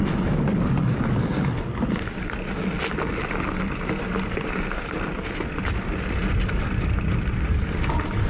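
Mountain bike rolling over a rough trail: steady tyre and drivetrain noise with scattered clicks and rattles.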